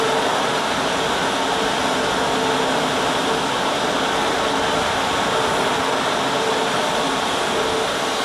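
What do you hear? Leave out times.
Steady, loud machinery noise from an offshore oil platform's process equipment.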